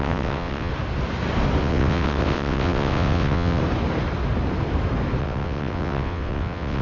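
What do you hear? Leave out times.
Small sea waves washing up on a sandy beach.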